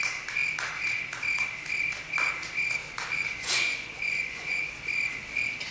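Crickets chirping in a steady pulsed rhythm, about two to three chirps a second: the comic 'crickets' effect that marks an empty, silent room. A few soft knocks fall here and there.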